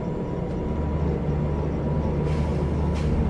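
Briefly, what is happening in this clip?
Diesel engine and running gear of a single-deck city bus heard from inside the passenger saloon while it drives.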